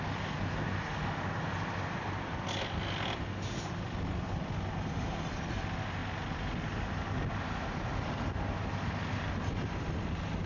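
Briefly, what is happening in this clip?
Heavy diesel truck engine running steadily.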